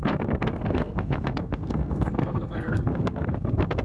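Wind buffeting the microphone, with frequent small clicks and clinks of metal coins being slid, picked up and stacked on a rock.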